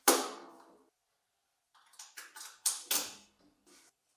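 A quick-connect clamp on a galvanized steel duct joint snaps shut: one sharp metallic snap with a short ringing tail. About two seconds later comes a string of lighter clicks and knocks.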